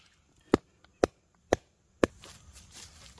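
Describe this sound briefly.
Wood-on-wood knocks.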